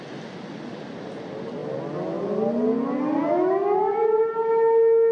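Outdoor civil defense warning siren winding up: its tone rises in pitch and grows louder from about a third of the way in, then levels off into one steady tone, over wind noise on the microphone.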